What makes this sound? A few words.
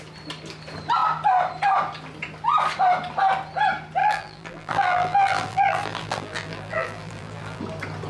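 puppy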